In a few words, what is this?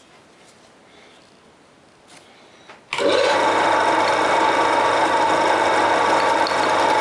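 lathe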